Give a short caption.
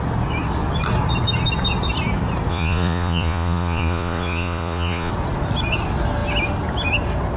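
Small birds chirping and singing in many short calls, with a few brief whistled notes, over a steady low background rumble.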